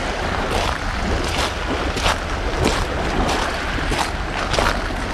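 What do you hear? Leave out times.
Wind buffeting the microphone over small waves lapping on a pebble beach.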